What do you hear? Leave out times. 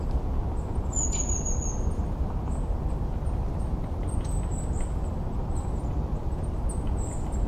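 Nature ambience: small birds chirping in short, very high-pitched notes, some sliding downward, over a steady low rushing noise.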